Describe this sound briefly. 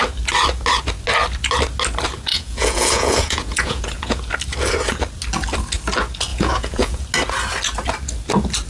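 Close-miked eating of spicy ramen noodles and broth: chewing and slurping.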